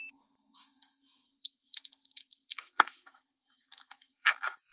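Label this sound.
magnetic balls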